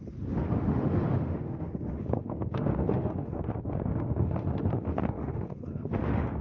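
Wind buffeting the microphone on an open boat at sea, a steady rushing noise with many short crackles through it, with water splashing against the boat.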